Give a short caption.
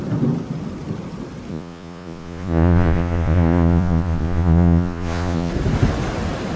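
Thunderstorm over rain.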